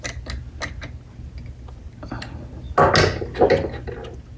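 Light metallic clicks and ticks of a hand tool on small screws of an RC car's motor mount and pinion, a quick run of about four or five a second at first, then scattered, with one louder knock about three seconds in.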